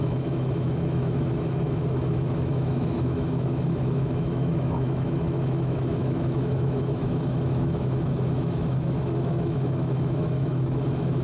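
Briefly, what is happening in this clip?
The twin turboprop engines and propellers of an ATR 42-600 make a steady, deep drone, heard inside the cabin while the airliner is on the ground before takeoff.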